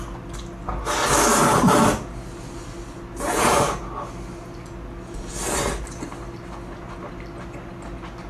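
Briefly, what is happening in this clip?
Jjamppong noodles and broth being slurped and chewed: five loud slurps.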